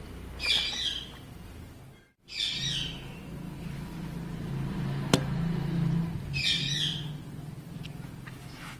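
A bird's short chirping calls, three brief bursts a few seconds apart, over a low steady hum, with one sharp click about five and a half seconds in.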